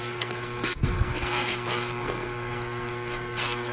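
Cardboard shipping box being handled: a soft low thump about a second in, then light rustling and faint clicks, over a steady low hum.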